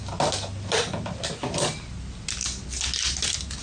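Plastic packaging and foil Pokémon booster packs being handled, crinkling in short, irregular crackles.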